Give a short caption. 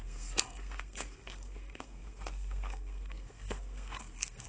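Close-miked chewing of chicken fajitas and cilantro rice: a continual run of wet mouth clicks and smacks, with a steady low hum underneath.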